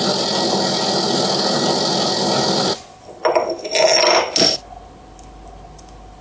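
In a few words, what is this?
lathe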